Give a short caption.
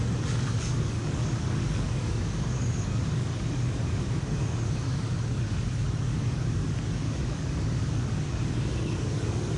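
Steady, loud street traffic noise, mostly motorbikes and scooters passing on a busy road.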